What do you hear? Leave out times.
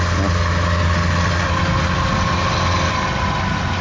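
Kubota DC93 combine harvester running steadily, a continuous engine drone with a steady whine on top.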